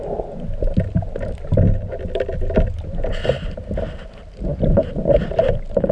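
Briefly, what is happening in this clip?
Underwater water noise picked up through a GoPro housing while a diver swims.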